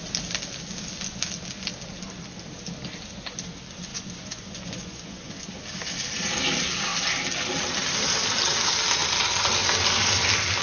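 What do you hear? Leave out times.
A dry-aged pork chop laid on a hot, oiled clay grilling plate.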